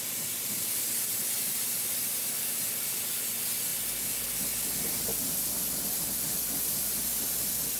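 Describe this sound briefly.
Dry ice blasting gun hissing steadily as it blasts pellets against a car's undercoated underbody.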